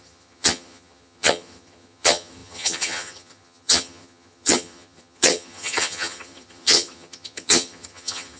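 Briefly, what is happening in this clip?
Hands squeezing and poking glossy slime.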